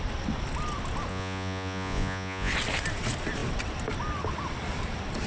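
A wild bird repeats a short two-part arched call about every three seconds, over a steady low rumble. A brief crackling rustle with a few clicks comes just before the middle.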